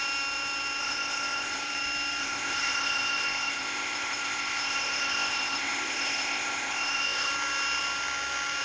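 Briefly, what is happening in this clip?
T-Rex 600 Nitro Pro radio-controlled helicopter in flight, its OS 50 Hyper two-stroke glow engine with a Hatori performance muffler running steadily at a high, even pitch.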